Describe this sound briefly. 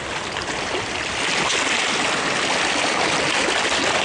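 Small waves washing and splashing against shoreline rocks, a steady wash with a few sharper splashes.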